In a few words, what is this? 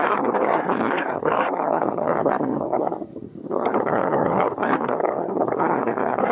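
wind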